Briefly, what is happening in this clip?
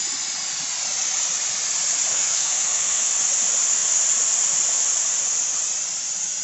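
Pressurised nitrogen venting out of an air conditioning system through the yellow hose of a refrigerant manifold gauge set after the pressure test.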